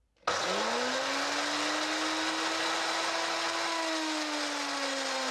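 XIMA CA-28 magnetic drill's 1.5 kW brushed commutator motor switched on, spinning up with a quickly rising whine about half a second in, then running very loud, a whine over a harsh rushing noise. The owner takes the noise for a sign that the brushes and bearings need replacing.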